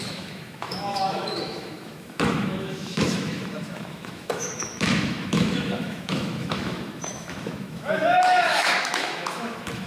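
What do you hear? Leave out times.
Indoor basketball game sounds: a basketball bouncing on a hardwood court, repeated sharp thuds from the ball and feet, and brief high squeaks from sneakers. Players shout to each other throughout.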